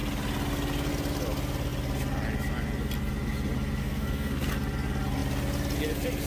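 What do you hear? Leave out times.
Truck engine idling steadily, low-pitched and even.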